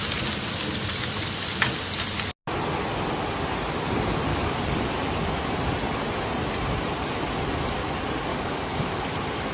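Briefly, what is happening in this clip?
Hail and heavy rain pelting down, a dense steady hiss.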